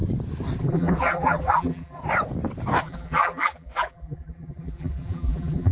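Dogs barking and yipping in play. There is a quick run of short barks, a brief pause about three and a half seconds in, then more barking near the end.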